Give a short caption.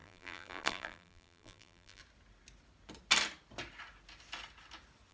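A cloth face mask being handled.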